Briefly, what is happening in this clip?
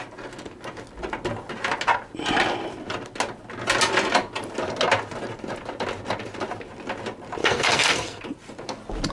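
Irregular light clicks, knocks and rustling from hands handling a PC case and feeding the front-panel audio cable through it.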